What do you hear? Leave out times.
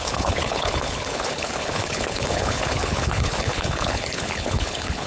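Rain falling steadily, with many separate sharp drop hits scattered through it.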